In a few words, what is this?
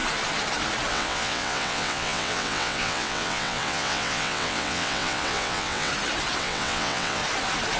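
rain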